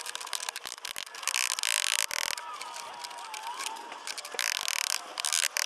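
Concrete block pavers being prised up and scraped out of their sand bed: two spells of harsh, gritty scraping, with clinks and knocks of block against block around them.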